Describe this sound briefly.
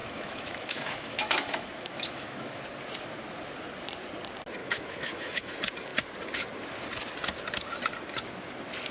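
Machete blade splitting and shaving a bamboo pole.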